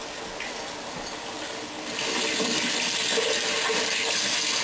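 Breaded chicken-fried steak being lowered into about half an inch of hot oil and sizzling as it starts to fry. The frying grows louder and more crackly about two seconds in.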